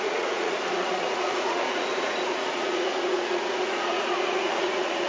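Steady rushing background noise at an even level, with a faint steady hum and a faint murmur of voices in it.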